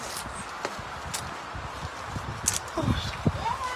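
Soft scuffs and a few sharp taps of a climber's shoes and hands on granite over a low rumble, with a spectator's voice saying "Oh" near the end.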